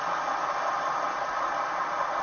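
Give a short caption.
Sound decoder of a gauge 1 Köf II model shunting locomotive playing its diesel engine sound through the model's speaker, running steadily.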